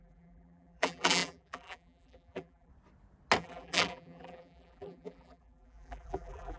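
Metal skewers scraping and knocking against a wooden board as a rack of roasted lamb ribs is lifted off it: several short, sharp scrapes, the loudest in two close pairs, then a few faint taps.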